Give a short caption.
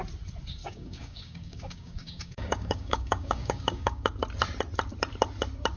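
Young puppies making wet mouth sounds.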